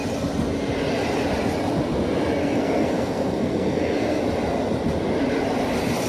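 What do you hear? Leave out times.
PKP Intercity express train hauled by an EP09 electric locomotive.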